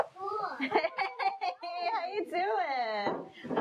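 Speech only: a child and a woman talking in a kitchen greeting, with one long, high drawn-out word from the child about two and a half seconds in.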